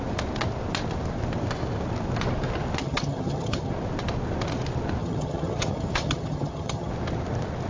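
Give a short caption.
Crackling log fire.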